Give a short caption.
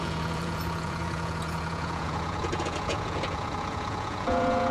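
Tractor engine running steadily with a round baler in tow.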